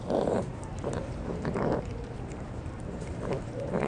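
Stray tuxedo cat chewing wet food and making odd beast-like noises as it eats, in about five short bursts.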